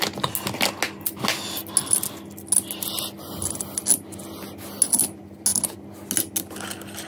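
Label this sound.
cap screws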